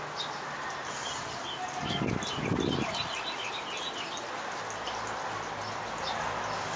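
Small birds chirping in a quick series of short calls over a steady background hum. Two low, dull thuds about one and a half and two and a half seconds in are the loudest sounds.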